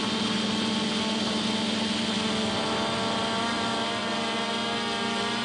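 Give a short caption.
DJI F450 Flame Wheel quadcopter's brushless motors and propellers in flight, heard from on board the frame.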